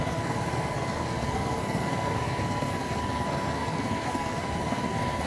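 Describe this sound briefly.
Steady aircraft engine drone with constant whining tones, heard from on board in flight.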